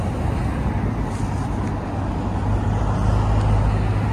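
Road traffic on a city street: a steady rush of car tyres and engines going by.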